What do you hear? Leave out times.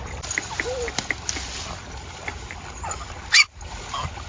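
Puppies whimpering with short cries while grass and leaves rustle as they push through the undergrowth.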